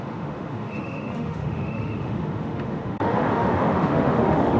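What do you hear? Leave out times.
Outdoor road traffic noise: a steady rush of passing vehicles.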